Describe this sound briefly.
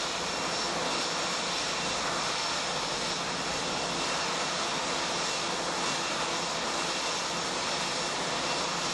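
Boeing 787's jet engines idling as the airliner taxis slowly in: a steady rushing hiss with faint, steady high whistling tones.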